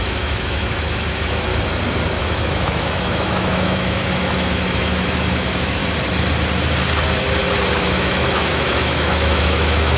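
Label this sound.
machine hum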